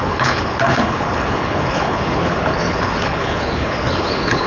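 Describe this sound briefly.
Scattered light clicks and knocks of metal and plastic brush-cutter parts being handled and fitted together, the loop handle and aluminium shaft.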